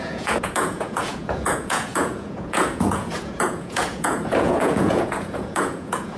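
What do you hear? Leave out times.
Table tennis multi-ball drill: balls fed one after another, ticking on the table top and cracking off the rubber of the bats in a quick, uneven run of clicks, with the occasional stray ball bouncing on the floor.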